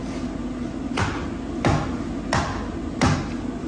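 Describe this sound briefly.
Heavy meat cleaver chopping through a rack of lamb ribs into a wooden stump block.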